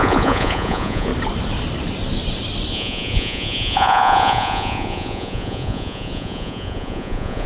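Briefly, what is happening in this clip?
Outdoor nature ambience of birdsong: many short chirps and trills from small birds.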